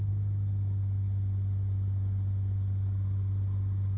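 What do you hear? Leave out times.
Engine of an Ocean Dynamics Ribworker rigid inflatable boat running steadily under way, a loud low hum over the rush of wake water and wind on the microphone.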